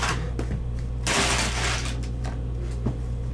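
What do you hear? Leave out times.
Trading-card hobby box and its foil packs being opened by hand: irregular crinkling, rustling and tearing of plastic wrap and foil, with a few sharp snaps, over a steady low hum.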